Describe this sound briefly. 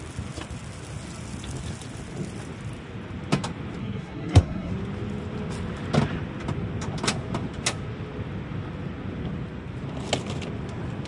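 Scattered clicks and metal knocks.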